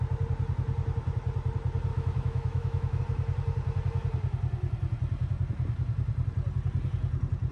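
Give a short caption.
Side-by-side UTV engine idling close by with a loud, steady, fast low pulse. Over it, another utility vehicle's engine drives away.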